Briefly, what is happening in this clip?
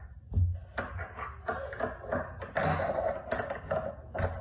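Small metal spanner clicking and scraping against a metal dowel bolt as it is turned, screwing the dowel into a particleboard bed panel. The clicks come in quick bursts with short pauses between.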